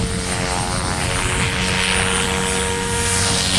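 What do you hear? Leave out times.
Mikado Logo 400 electric radio-controlled helicopter in flight.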